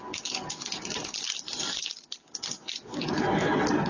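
Pokemon trading cards and their packaging being handled and set down: a run of quick crackles and small clicks, pausing about halfway through before starting again.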